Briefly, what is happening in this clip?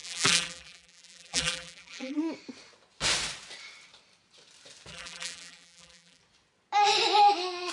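A young girl laughing and giggling in short breathy bursts.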